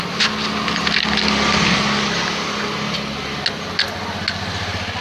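Low, steady engine hum of a motor vehicle that swells about one and a half seconds in and then eases, with a few sharp clicks about three and a half seconds in.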